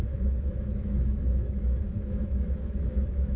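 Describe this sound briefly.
Steady low rumble of a vehicle on the move.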